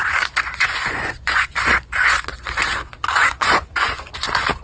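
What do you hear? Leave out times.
Pink-handled scissors cutting through paper sheets of stamped sticker squares.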